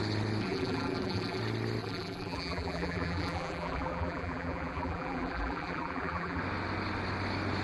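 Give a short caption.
Scania 143M's V8 diesel truck engine running at steady cruising speed, a low drone over road and wind noise. Its pitch steps to a new level several times.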